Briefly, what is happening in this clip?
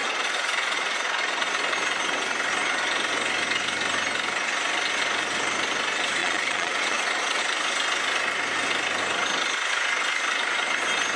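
Truck-mounted borewell drilling rig running while it drills: a loud, steady engine drone holding one pitch under dense machine noise.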